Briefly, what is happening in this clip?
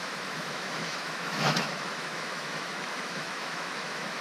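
Steady rush of a fast river flowing over rapids.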